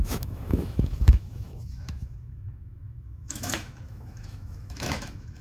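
A smartphone being handled close to its microphone: rubbing and clicks through the first second, with a sharp thump just over a second in. Two short rushing noises follow, about three and a half and five seconds in.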